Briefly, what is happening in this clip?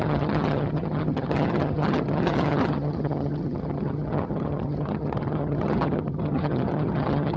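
Strong wind buffeting a phone microphone in a steady, loud rush, with ocean surf breaking on a pebble beach underneath.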